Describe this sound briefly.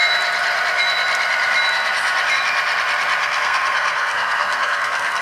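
HO scale model freight train running past on the layout: a steady, thin train sound without deep bass, as from small model locomotives and their cars on the track.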